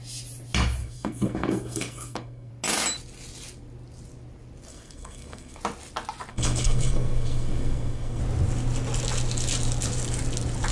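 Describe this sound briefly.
Close-up handling sounds at a watchmaker's bench: metal tool clinks and the crinkle of plastic bubble wrap as a case-back opener die is fitted to a Rolex Oyster case back.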